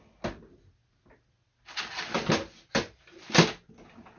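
Handling noises: a knock, a rustle lasting nearly a second, then a sharp click and a louder knock, with faint small taps after.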